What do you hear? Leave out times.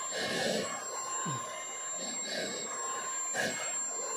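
Cordless stick vacuum cleaner switching on and running with a high motor whine.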